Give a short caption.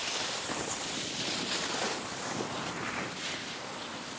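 Skis hissing and scraping over packed snow as the skier turns downhill, swelling and fading in several surges, with wind rushing over the microphone.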